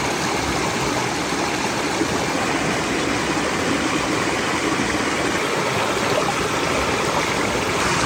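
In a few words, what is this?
stream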